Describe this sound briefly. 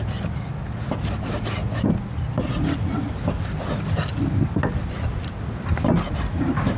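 Steel cleaver cutting raw tripe on a wooden chopping board: continuous scraping and rubbing of the blade through the meat, with irregular sharp knocks as it strikes the board.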